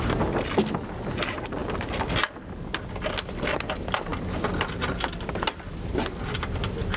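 Wind buffeting the microphone in a low, uneven rumble, over small clicks and rattles of rope and metal rigging hardware (shackle and blocks) being handled.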